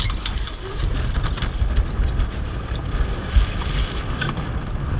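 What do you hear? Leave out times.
Sailboat winch ratcheting in scattered clicks as the jib sheet is hauled in during a tack, over a steady rumble of wind on the microphone and water rushing past the hull.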